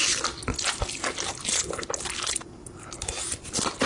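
Close-up eating sounds of instant ramen noodles being slurped in and chewed: an irregular run of quick wet smacks and clicks from the mouth.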